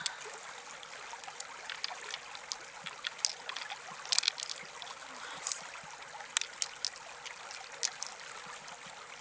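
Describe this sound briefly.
Steady rush of flowing river water.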